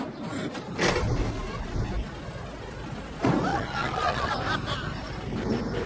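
A vehicle engine idling low and steady in the street. About three seconds in comes a short burst of studio-audience laughter.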